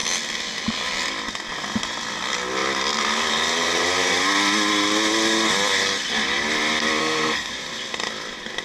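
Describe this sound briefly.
1955 Maico two-stroke single-cylinder motocross bike racing, its engine revving up and dropping again over and over as it is ridden hard through the gears, heard from on board with wind rush over the microphone.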